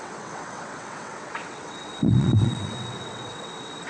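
Two low thumps about a third of a second apart, about halfway in, in a heartbeat-like pattern. A faint high steady tone starts just before them.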